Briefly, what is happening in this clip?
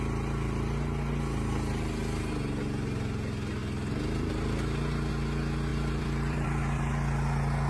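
Mini excavator's engine running steadily while the machine swings and works its boom and bucket hydraulically.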